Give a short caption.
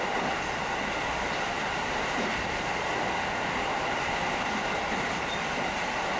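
Interior running sound of a Kotoden 1200-series electric train car (ex-Keikyu 700, with Toyo Denki equipment) travelling at steady speed, with wheels knocking over rail joints. The air conditioning runs throughout.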